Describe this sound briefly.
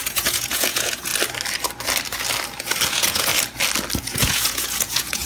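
Aluminium foil crinkling as it is folded and handled.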